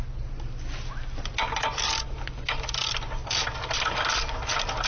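Ratchet wrench clicking in repeated strokes, about three a second, as a mounting bolt on the disc-harrow attachment is tightened. The clicking starts about one and a half seconds in.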